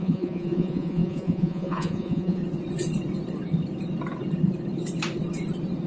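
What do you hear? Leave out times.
Steady low hum of an airliner cabin as the plane taxis after landing, with scattered light clicks and clinks over it.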